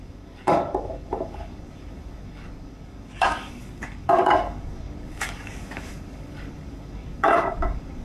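Hollow toy stacking cubes knocking against one another as they are set down one by one into a tower: about half a dozen short knocks at uneven intervals, each dying away quickly.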